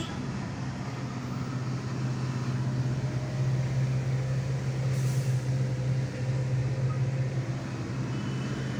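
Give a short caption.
Engine of a heavy vehicle running steadily, heard from inside its cab while driving.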